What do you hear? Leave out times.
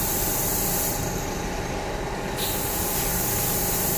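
Hiss of spraying air coming in three bursts that start and stop cleanly.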